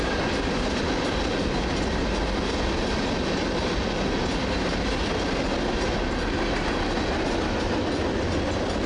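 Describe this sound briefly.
Freight cars of a Union Pacific train (centerbeam lumber flatcars, tank cars and boxcars) rolling steadily past through a grade crossing. The steady rumble is loud, with the clickety-clack of the wheels over the rail joints.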